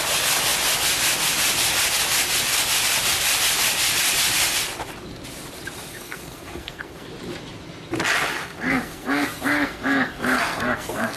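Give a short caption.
Cracked corn grits rattling and hissing as they are shaken and sifted in a round bamboo sieve over a woven bamboo tray, in two long spells of steady shaking with a pause between. In the pause a farm fowl gives a quick run of about six short calls.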